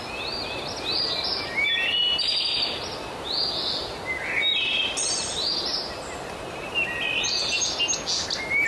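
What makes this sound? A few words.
bird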